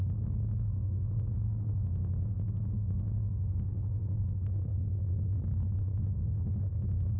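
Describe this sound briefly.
Motorcycle engine running steadily while riding, a loud low drone.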